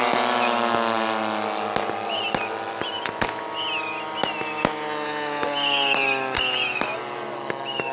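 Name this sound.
fireworks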